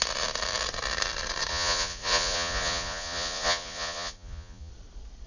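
Wire-feed welder arc crackling steadily while welding steel, then cutting off suddenly about four seconds in. The welder is set so hot that it burns holes through the metal.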